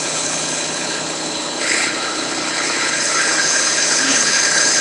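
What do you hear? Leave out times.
Mustang MT5025 mini CNC wood lathe running with a steady motor hum, its cutting tool scraping into the spinning wood in repeated passes.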